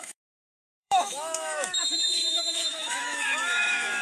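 Players shouting and calling across an open football pitch, with a steady high-pitched tone running under the voices from about two seconds in. Near the start the sound cuts out completely for almost a second, then comes back abruptly.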